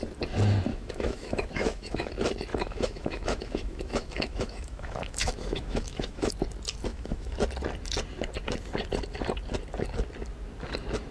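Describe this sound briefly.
Close-miked eating: a person biting and chewing crunchy food, a steady, irregular run of crisp crunches.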